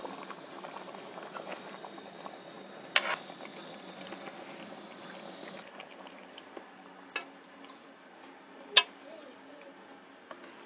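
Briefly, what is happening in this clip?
Chicken curry simmering in an aluminium kadhai with a faint steady bubbling as a metal spoon stirs it, and three sharp clinks of the spoon against the pan.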